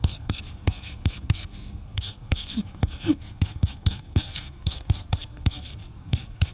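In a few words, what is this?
clicking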